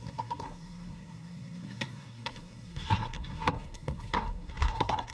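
Refrigerator humming steadily. About three seconds in, a run of knocks, clinks and rattles begins as a hand moves bottles on the wire shelf.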